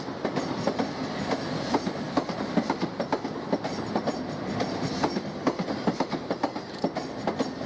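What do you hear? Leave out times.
Class 375 electric multiple unit rolling slowly through pointwork, its wheels clattering steadily over the rail joints and crossings.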